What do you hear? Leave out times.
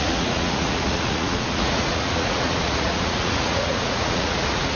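Steady rushing of a waterfall and cascading stream water.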